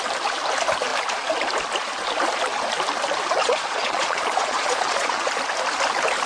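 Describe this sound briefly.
Steady running water from a small stream.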